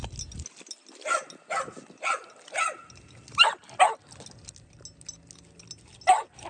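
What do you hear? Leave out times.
A dog barking: about ten short barks in groups of two to four, with pauses between the groups.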